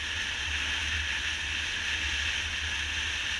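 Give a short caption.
Steady wind rush buffeting the microphone, over the engine and road noise of a motorcycle cruising at highway speed, around 80 mph.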